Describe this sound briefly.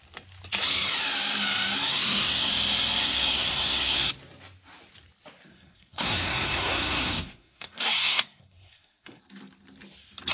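Cordless DeWalt drill/driver driving screws through a plastic fitting into a furnace's sheet-metal cabinet. It runs in three bursts.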